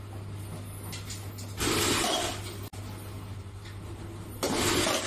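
Two loud metallic clanks, each with a short ringing tail, about three seconds apart, over a steady low hum. This is batting-cage clatter: pitching machines and metal bats striking balls.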